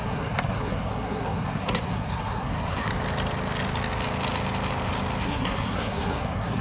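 Steady outdoor background noise, a low rumble and hiss like wind on the microphone, with a few faint clicks.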